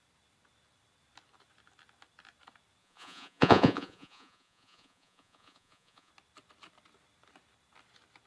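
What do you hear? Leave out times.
Leather holster being pressed and handled over a workbench.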